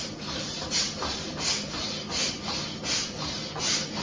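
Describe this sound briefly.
A person's forceful rhythmic breathing during an arm-thrust exercise: a short sharp hiss of breath with each thrust.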